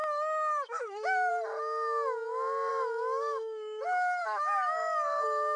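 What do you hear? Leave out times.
Two Alaskan Malamutes howling together, their long notes overlapping and sliding up and down in pitch.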